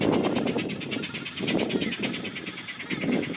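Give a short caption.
Traffic.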